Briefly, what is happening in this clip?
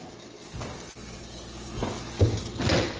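Handling noise from a handheld phone being moved about: scattered knocks and clicks.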